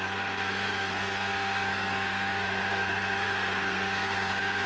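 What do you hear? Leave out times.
Deutz-Fahr M620 tractor engine running at a steady pitch under load while pulling a plough, a constant hum that grows steadily louder as the tractor comes closer.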